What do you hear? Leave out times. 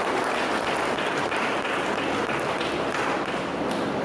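Audience applauding.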